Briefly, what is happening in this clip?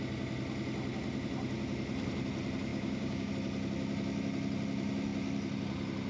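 Mercedes-Benz Citaro Facelift city bus engine idling steadily.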